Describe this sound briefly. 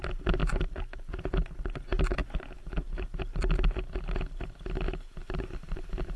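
Dryland mushing rig pulled by a husky team, running along a leaf-covered dirt trail: a continuous low rumble with dense, irregular rattling and clicking from the rig over the rough ground.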